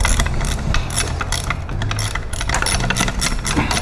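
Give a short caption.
Hand ratchet wrench clicking in quick, even strokes as a bolt holding the outboard's lower unit (gearcase) is backed out.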